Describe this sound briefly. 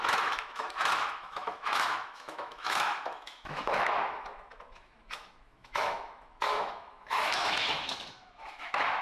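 Long bamboo pole being split lengthwise by hand.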